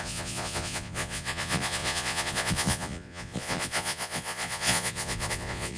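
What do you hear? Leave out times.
Stiff-bristled wheel brush scrubbing the back of a wet, foam-covered alloy wheel in fast back-and-forth strokes.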